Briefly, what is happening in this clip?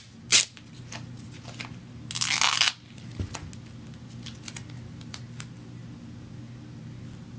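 Duct tape crackling and tearing as it is handled and pressed onto a slipper sole.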